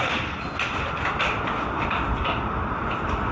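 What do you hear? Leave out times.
Airsoft players moving through rooms: footsteps and gear knocking and rustling.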